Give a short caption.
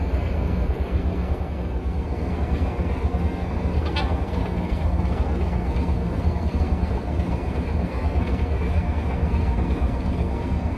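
Diesel engine running steadily: an even low rumble with a faint whine near 1 kHz, from a first-generation diesel multiple unit drawing slowly into the station.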